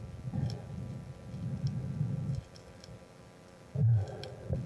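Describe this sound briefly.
Underwater handling of a speared catch on a spear shaft.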